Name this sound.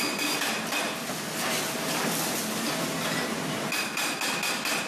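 hydraulic breaker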